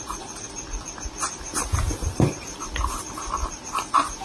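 Pen writing on a lined notebook page: faint, irregular scratching strokes, with two sharper taps about halfway through and near the end.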